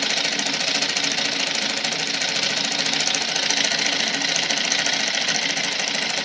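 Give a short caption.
Homemade syringe-piston steam engine, fed by a candle-heated soda-can boiler and turning a CD flywheel and small DC motor, started by a hand turn: a few separate clicks.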